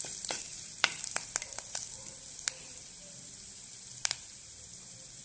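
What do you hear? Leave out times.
Coconut oil sizzling in a clay pot with garlic, curry leaves, pandan and spices frying for a tempering, a wooden spoon stirring through it, with scattered sharp pops and clicks.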